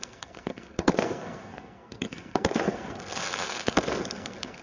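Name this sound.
firework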